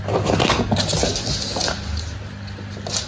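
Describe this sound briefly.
Cats' paws patting and scampering on a wooden floor and foam play mats, with scattered knocks and taps.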